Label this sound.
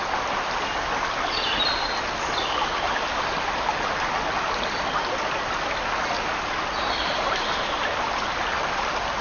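running water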